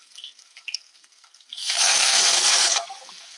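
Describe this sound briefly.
Crushed ginger and garlic sizzling in hot coconut oil in a kadai, with a few small clicks.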